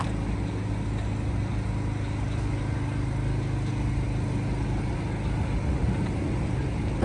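A steady low engine hum, like a motor vehicle running or idling. A louder, broader rush of sound comes in just before the end.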